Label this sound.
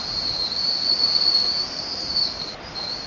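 insects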